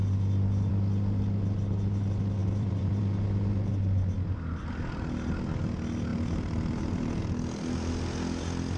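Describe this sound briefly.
Briggs & Stratton LO206 single-cylinder four-stroke kart engine running at race pace, heard onboard.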